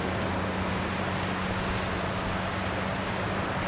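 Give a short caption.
Rotochopper B66 wood grinder running as it grinds scrap lumber fed by a Caterpillar 320E excavator: a loud, steady machine noise with a deep engine hum.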